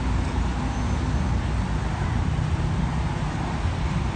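Road traffic of many cars moving slowly past: a steady low rumble of engines and tyres.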